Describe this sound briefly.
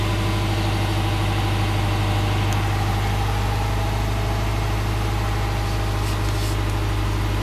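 A 2005 Subaru Forester's dashboard warning chime beeps repeatedly.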